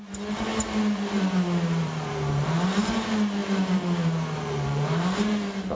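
Car engine running hard, its pitch sinking slowly and then climbing again three times, as the revs drop and pick up.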